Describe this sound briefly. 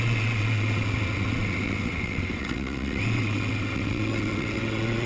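Honda CBR600F inline-four engine running under way.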